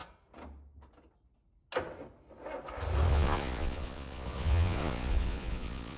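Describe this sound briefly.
Land Rover Series 3 2.25-litre petrol four-cylinder being cold-started.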